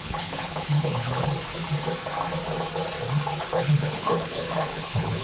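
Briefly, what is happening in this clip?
Water spraying from a handheld LED shower head and splashing down: a steady rush with uneven splatter.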